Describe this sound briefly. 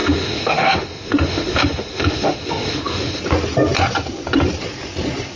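A spoon stirring and scraping grated raw papaya with ghee around a nonstick kadai, in a string of irregular scrapes and knocks over a steady low sizzle.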